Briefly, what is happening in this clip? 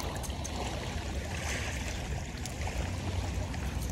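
Wind rumbling on the microphone over water lapping and trickling at a shallow sandy beach.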